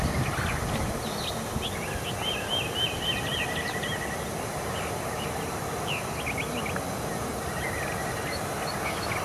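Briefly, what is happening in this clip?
Songbirds chirping and trilling, with short repeated trills.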